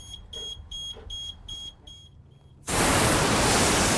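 A high warning beeper on the bus dashboard beeps about three times a second. About three seconds in, a loud, steady hiss of compressed air starts as the school bus's front air-brake tank is drained for the low air warning test.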